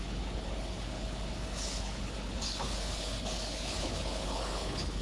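Steady running noise of a napkin bagging machine and the factory machinery around it, with a faint steady tone. Short hisses of compressed air, one about two seconds in and another about three seconds in, with a click between them.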